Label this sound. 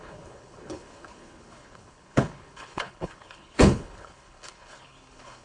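car door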